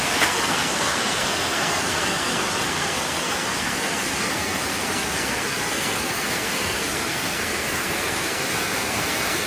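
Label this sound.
creek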